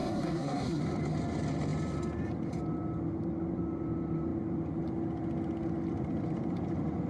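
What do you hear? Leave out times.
Terex PT100 compact track loader's diesel engine running steadily under load, with a constant high tone over the engine hum as it drives and works gravel.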